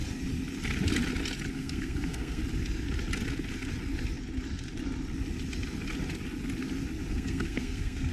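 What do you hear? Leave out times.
Mountain bike riding along a dirt singletrack trail: steady noise of the tyres rolling over the dirt and the bike rattling on the bumps, with a low rumble underneath.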